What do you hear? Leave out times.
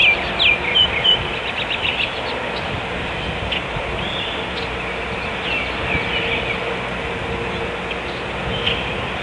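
Great blue heron nestlings making their mewing, chirping calls in the nest: a steady stream of short high chirps over a steady low drone.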